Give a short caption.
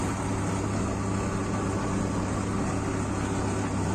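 Sonalika Sikandar tractor's diesel engine running at a steady speed while the tractor is driven along a road.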